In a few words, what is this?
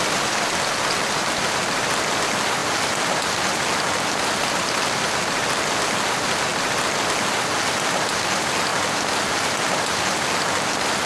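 rain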